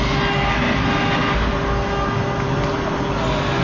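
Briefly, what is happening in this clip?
A steady machine hum from the CNC router's workshop.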